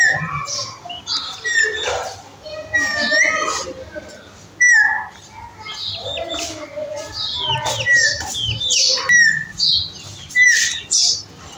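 Male Alexandrine parakeet chirping and whistling in short calls that glide sharply up or down in pitch, roughly one a second, with quieter chattering between them.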